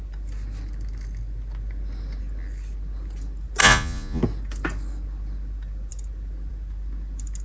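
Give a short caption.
Small clicks and taps of a soldering iron and circuit board being handled during hand soldering.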